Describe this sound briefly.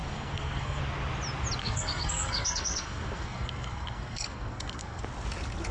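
A small stream runs under a steady low rumble and hiss.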